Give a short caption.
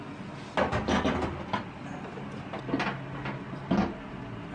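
Knocks and clatter of a glass microwave turntable plate being fitted into a microwave oven.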